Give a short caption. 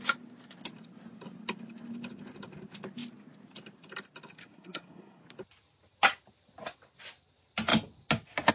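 Table-mounted wood router with a bearing-guided bit running with a steady high whine, pitch wavering slightly.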